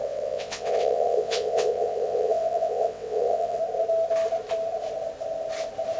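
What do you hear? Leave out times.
Elecraft K3 receiver audio tuned to the 20-metre CW band: band noise heard through a narrow CW filter.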